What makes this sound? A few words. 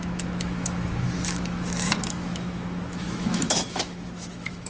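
mouse disassembly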